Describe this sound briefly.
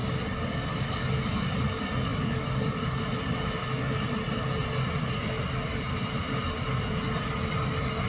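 Combine harvester running steadily as it moves at low speed: a deep diesel engine drone with a thin, steady whine from the machinery over it.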